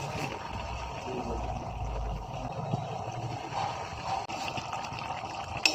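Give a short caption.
Pork curry sizzling in a metal pan while chopped tomatoes are tipped in and the pieces are stirred with a metal spoon, with a few sharp knocks of the spoon against the pan.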